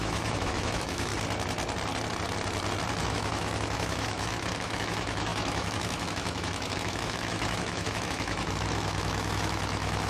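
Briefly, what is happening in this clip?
A nitromethane-burning, supercharged V8 drag-racing engine from a Top Fuel dragster or Nitro Funny Car, running loud and steady with a rapid crackle.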